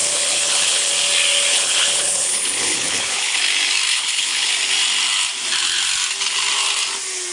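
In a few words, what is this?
power tool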